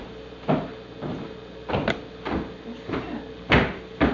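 A series of short knocks and rustles as small gifts and their packaging are handled, several times over a few seconds, louder near the end.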